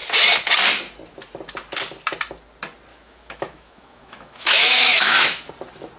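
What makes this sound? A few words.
electric screwdriver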